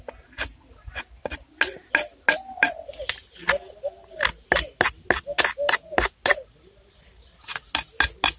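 Stone flake cutting and scraping into a fresh wooden axe handle, in quick sharp strokes of about three to four a second: one run from about one and a half seconds in, a short pause about six and a half seconds in, then another run.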